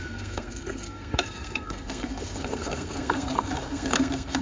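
A steel balloon whisk stirring thick qatayef batter in a bowl: a steady soft wet stirring with scattered light clicks of the wires against the bowl.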